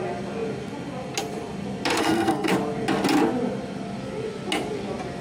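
Metal tongs clicking against a wire grill mesh while a rice cracker is turned on it. There is a single click, then a quick cluster of clicks around the middle, and one more click near the end.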